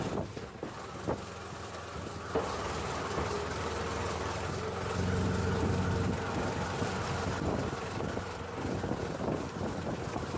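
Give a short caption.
A road vehicle running steadily while travelling, with frequent rattles and knocks from the ride.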